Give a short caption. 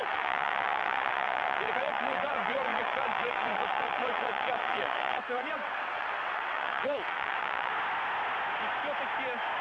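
Football stadium crowd noise from a match broadcast: a steady din of many voices throughout.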